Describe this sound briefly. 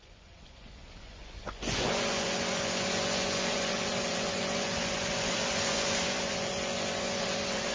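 Pressure washer spraying: a steady hiss of the water jet over the hum of its pump motor.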